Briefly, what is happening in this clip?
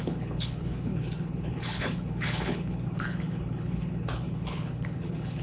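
Close-miked wet eating sounds of snow crab meat and shrimp in butter sauce.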